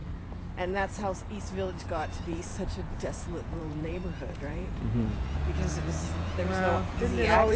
East Village, Calgary, AB, Canada - towards East Village Experience Discovery Centre
“This is my Village” explores narratives associated with sites and processes of uneven spatial development in the East Village and environs. The recorded conversations consider the historical and future potential of the site, in relation to the larger development of the East Village in the city.
April 2012